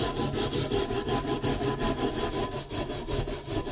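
A hand-held brass-bristled wire brush scrubbing a cast iron trivet in quick, even back-and-forth strokes, about five a second, taking off loose rust and crud. The strokes stop right at the end.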